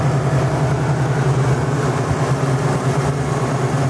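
A 1969 Ford Mustang's 429 big-block V8 idling steadily.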